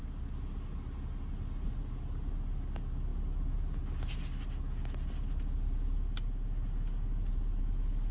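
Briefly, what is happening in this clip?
2019 Lexus ES350's 3.5-litre V6 idling steadily, heard from inside the cabin, with the car in reverse and standing still.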